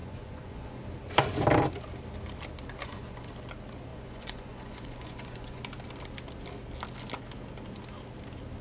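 Plastic packaging crinkling and rustling as items are handled, with one louder rustle about a second in, then scattered light clicks and crinkles over a low steady hum.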